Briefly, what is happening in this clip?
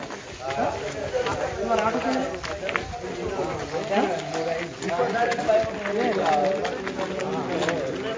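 Indistinct voices of people talking throughout, with the scuffing footsteps of several people walking on a dirt lane.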